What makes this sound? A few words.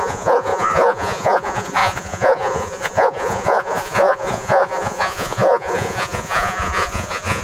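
dog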